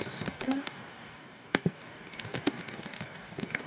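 Computer keyboard keystrokes: a few scattered clicks, then a quick run of typing from about two seconds in.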